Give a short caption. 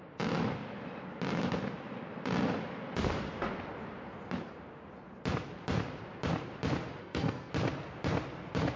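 Daytime fireworks display.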